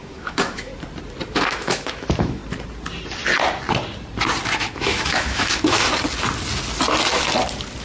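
Plastic packaging being handled, crinkling and rustling in irregular sharp crackles that become busier after about a second and a half.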